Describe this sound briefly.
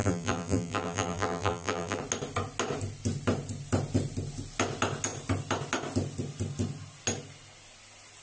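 Stone pestle pounding ginger and garlic cloves in a stone mortar.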